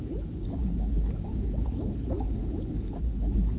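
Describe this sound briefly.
Water bubbling and gurgling steadily: a dense, low, unbroken patter of small bubbles.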